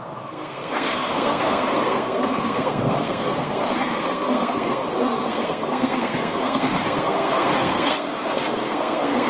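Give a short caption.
SNCF TGV high-speed train running past along the platform.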